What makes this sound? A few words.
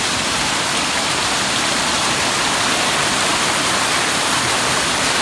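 stream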